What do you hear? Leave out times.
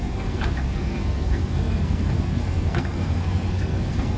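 Car driving in rain, heard from inside.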